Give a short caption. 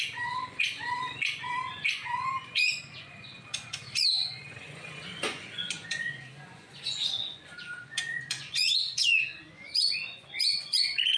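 White-rumped shama (murai batu) singing continuously.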